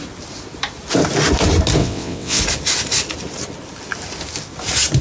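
Scattered light clicks and knocks of hands working the bare Fiat 126 engine as its crankshaft is turned by hand, with a cluster of them a little over half a second in and a few more near the end.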